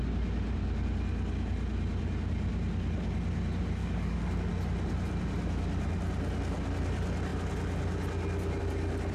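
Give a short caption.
Diesel locomotive approaching at the head of a passenger train: a steady low engine rumble that grows louder.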